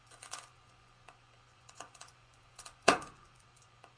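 Tungsten carbide scratch awl tip tapping and scraping on non-original iPhone 8 Plus back glass: a few faint, scattered clicks, then one sharp, much louder crack about three seconds in as the glass breaks under light pressure.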